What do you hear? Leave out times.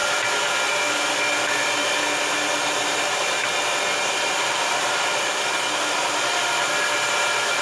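Electric meat grinder's motor running steadily under load, a continuous whine, as it pushes sausage meat through the stuffing tube into the casing. A few faint ticks come through now and then.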